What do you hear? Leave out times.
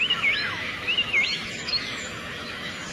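Many small birds chirping continuously in the background.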